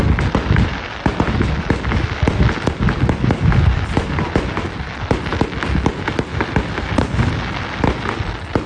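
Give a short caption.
Aerial fireworks.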